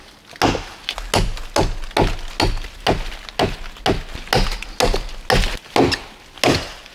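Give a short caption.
Small hatchet chopping into a thin standing tree trunk.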